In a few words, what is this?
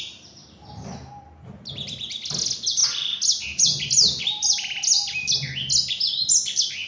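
finch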